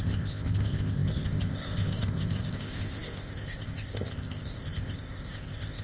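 Used engine oil trickling and dripping faintly from the oil pan into a plastic drain pan as the old oil drains out, over a steady low hum.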